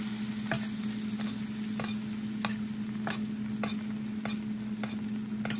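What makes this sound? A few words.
frying steak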